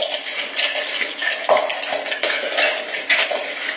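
Half a grapefruit pressed and twisted by hand on a plastic citrus reamer: wet squelching and scraping in uneven strokes as the juice is squeezed out.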